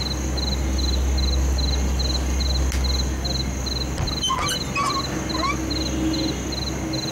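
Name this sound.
cricket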